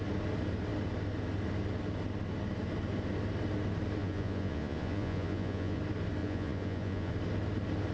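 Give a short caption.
The Rotax 912 flat-four engine and propeller of a Tecnam P92 Echo Super ultralight droning steadily in flight, heard from inside the cockpit. A constant deep hum with a steady tone above it, with no change in pitch or loudness.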